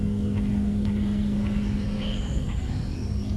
Beveren, Belgium - Doel church
The solo bell of Doel church, ringing nine on the morning.